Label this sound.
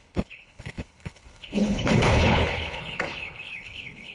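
noise burst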